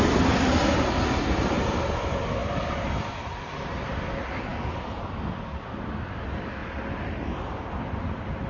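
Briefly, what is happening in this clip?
Spirit Airlines Airbus A320-family jet on landing approach passing low overhead.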